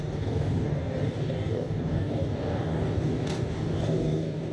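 Several minibike engines running at idle together, a steady low drone.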